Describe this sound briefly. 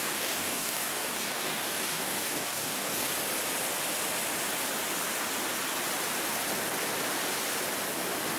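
Muddy floodwater pouring over a concrete weir and churning into rough white water: a steady, loud rush.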